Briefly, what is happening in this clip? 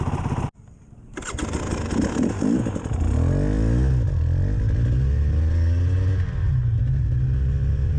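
Off-road motorcycle engine running on a trail ride, its revs rising and falling with the throttle.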